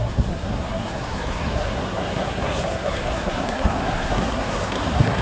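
Leyland Atlantean double-decker bus driving slowly past, its rear-mounted diesel engine running with a steady low rumble.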